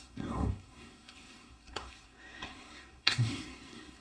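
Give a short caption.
Hands patting and slapping aftershave onto wet-shaved skin: a few sharp slaps.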